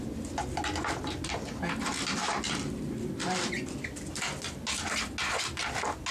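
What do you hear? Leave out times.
Wooden dog puzzle board being nosed and pawed by a dog.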